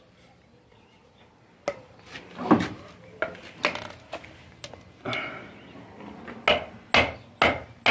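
A PVC pipe and fitting knocked against a concrete floor: light knocks and scrapes from about two seconds in, then four loud sharp strikes about half a second apart near the end.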